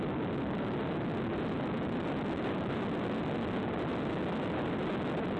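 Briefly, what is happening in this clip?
Small electric RC plane's motor and propeller running.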